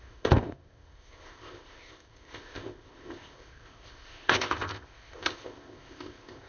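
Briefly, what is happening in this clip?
Things being taken out of a bag and set down on hard surfaces: scattered knocks, clunks and light rattles, about a dozen over the stretch, over a steady low hum.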